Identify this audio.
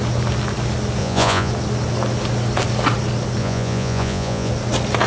Better Boots Dirt Path:Driveway
8 minutes of Hard Sole Boots walking on Hard Packed dirt. Walking and Running at different speeds, Side to side and To and From The Mic. Some minor background noises
Boot-footsteps, Boots-Running, Boots-walking, Dirt-Road, Foley, Footsteps, Steps, Walk, Walking